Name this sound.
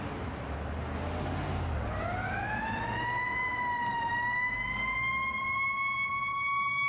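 siren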